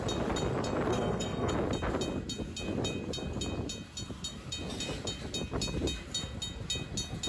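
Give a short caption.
Tank cars of a freight train rolling past close by.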